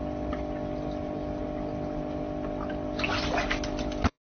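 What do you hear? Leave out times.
Water splashing in a small fish tank.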